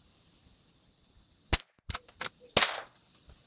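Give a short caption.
Rimfire rifle shots at an outdoor range.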